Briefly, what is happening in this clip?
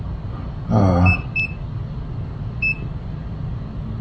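Extech GX900 multimeter's keypad beeping as its buttons are pressed.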